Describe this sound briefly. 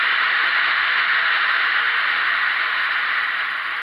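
Skis sliding over groomed, hard-packed snow.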